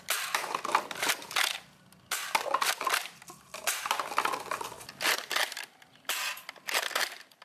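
Paper cups being shot off a stack by a toy grenade launcher: a long, irregular run of short clattering, crunching hits as the cups are struck and tumble. The hits thin out near the end.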